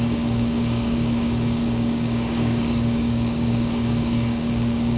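Steady low hum with a fainter throb under it, pulsing about three times a second.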